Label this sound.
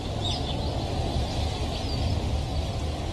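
bird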